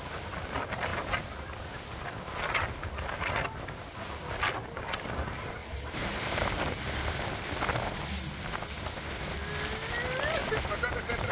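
Wind buffeting the microphone and water rushing past the hull of a motorboat running at speed over the sea, with a low steady rumble beneath. The hiss of spray grows louder about halfway through.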